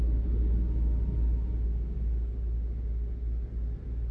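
Boat engine running with a steady low rumble, heard on board while under way.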